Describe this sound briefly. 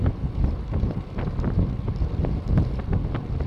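Heavy wind buffeting on a bike-mounted camera's microphone as road bicycles ride at speed, with scattered sharp clicks and rattles over the road.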